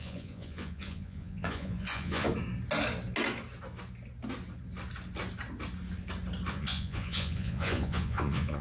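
Metal spoons and chopsticks clinking against bowls and a pan during a meal, with a few sharper clinks about two and a half to three and a half seconds in, over a low steady hum.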